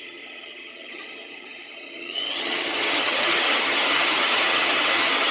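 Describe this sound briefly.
Bosch vacuum cleaner motor running.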